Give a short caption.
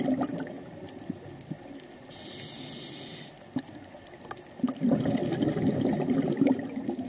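A scuba diver's regulator underwater, breathing at a steady pace.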